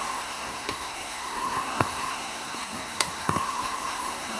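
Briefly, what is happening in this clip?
Sony SL-5000 Betamax VCR's capstan motor pulsing.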